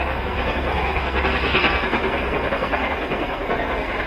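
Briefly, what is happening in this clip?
NSW C36-class steam locomotive 3642 working a passenger train, the locomotive and the carriages' wheels on the rails making a steady sound that fades slowly as the train draws away.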